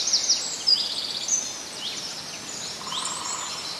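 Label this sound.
bird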